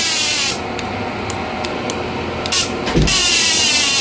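The TIG welding machine's high-frequency arc starter firing a hissing spark from the torch tip to the workpiece, in two bursts: a short one at the start and one of about a second near the end, with a thump just before it. The spark now jumps as it normally should.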